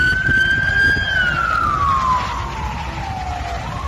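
Ambulance siren in a slow wail: the pitch climbs gently, slides down over about two and a half seconds, and starts rising again near the end, over a low rumble.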